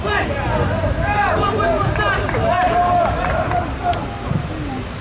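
Players' voices shouting and calling to each other during play, in short raised calls throughout, with one sharp knock right at the start.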